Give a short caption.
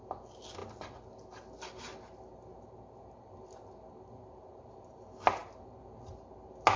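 Chef's knife chopping raw chicken breast into small cubes on a white plastic cutting board: scattered, irregular knocks of the blade on the board.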